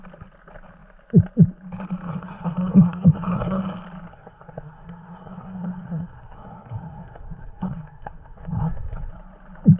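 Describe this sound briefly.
Underwater sound heard through a diving action camera: a low steady rush of water with a series of short knocks and thuds.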